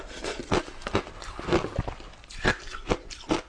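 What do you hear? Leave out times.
Packed shaved ice coated in passion fruit pulp being bitten and chewed close to the microphone.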